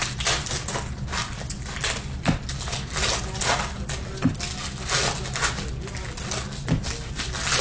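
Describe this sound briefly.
Basketball trading cards flipped through by hand, an irregular run of soft clicks and rustles as the cards slide and snap off the stack, over a low steady hum.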